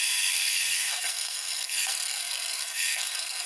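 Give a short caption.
Milling machine end mill cutting a flat into a metal tool holder in short stop-start runs.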